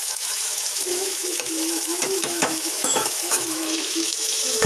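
Chopped onions sizzling in hot oil in a frying pan, with a metal spatula scraping and stirring them in short strokes.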